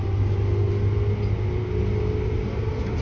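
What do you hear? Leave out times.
Tobu 10030 series electric train running, heard from inside the car: a steady low hum with a motor whine that slowly rises in pitch.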